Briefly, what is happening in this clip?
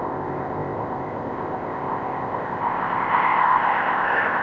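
Jet airliner engines during landings.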